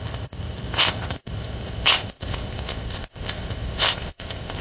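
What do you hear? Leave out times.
Plastic 3x3 Rubik's-type cube being turned fast in the hands during a speed-solve.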